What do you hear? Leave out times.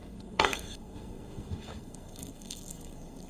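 A utensil stirring beef and vegetables in a stainless steel sauté pan.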